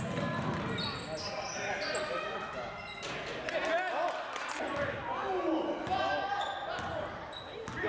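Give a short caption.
Basketball game in a gymnasium: a ball bouncing on the hardwood floor, with players and onlookers calling out and talking, all echoing in the hall.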